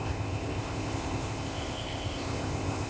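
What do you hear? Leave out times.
Rebuilt boat engine idling steadily while being flushed with fresh water through a flushing attachment.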